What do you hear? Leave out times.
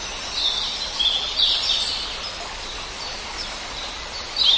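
Birds chirping and calling in many short, quick phrases throughout, over a steady soft hiss.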